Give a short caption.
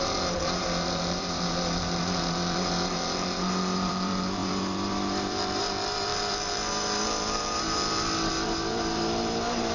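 Mini Cooper S race car's four-cylinder engine at racing speed, recorded onboard.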